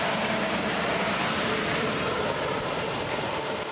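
Ford Mustang Cobra V8 idling on a chassis dyno: a loud, steady mechanical din that holds an even pitch and level throughout.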